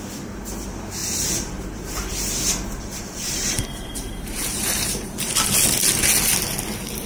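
Rustling and scuffing handling noises in a few short bursts, with the loudest, busiest stretch about five and a half to six and a half seconds in.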